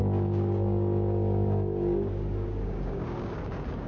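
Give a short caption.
Hurricane wind blowing as a loud, steady rushing noise.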